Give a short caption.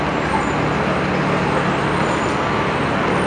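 City street traffic: a steady wash of passing vehicles with a low, even engine hum.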